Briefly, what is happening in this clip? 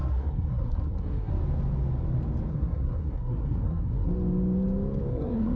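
Car engine heard from inside the cabin at speed.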